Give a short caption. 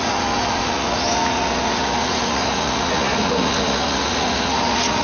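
Steady hum of a pump motor running at constant pitch.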